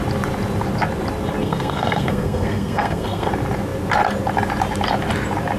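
Plastic handwheel of a battery-powered handheld stapler-style sewing machine turned slowly by hand, its gears and needle mechanism clicking irregularly, about once or twice a second, as the needle is raised.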